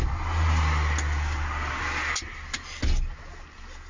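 Car running on the road, heard from inside the cabin: a loud low rumble of road and wind noise starts abruptly and runs for over two seconds. A click follows, then one heavy thump about three seconds in.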